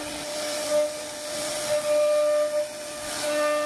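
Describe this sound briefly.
CNC router spindle whining at a steady high pitch while its bit cuts into wood, with a hiss of cutting that swells and fades in short surges.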